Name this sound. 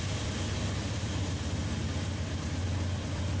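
freight train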